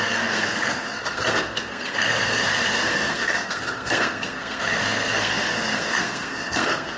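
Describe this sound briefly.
Computerized pattern sewing machine with two single-needle heads stitching a pattern into mattress side-panel fabric.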